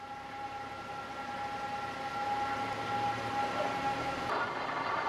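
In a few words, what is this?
machine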